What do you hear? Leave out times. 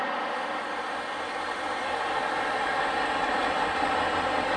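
A DB Schenker Class 60 diesel locomotive's engine runs steadily with a many-toned hum as the locomotive moves along the track.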